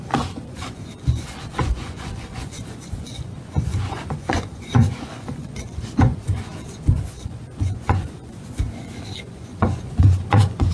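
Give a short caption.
Hands patting, pressing and rubbing a floured ball of dough flat on a wooden board.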